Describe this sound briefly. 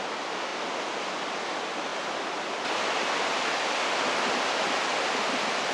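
Steady rushing outdoor ambience of the woods, with no distinct events.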